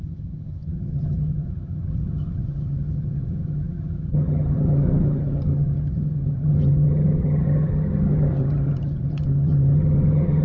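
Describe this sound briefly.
Ford Mustang GT's 5.0 V8 engine accelerating from low speed with a deep exhaust rumble, heard from inside the cabin.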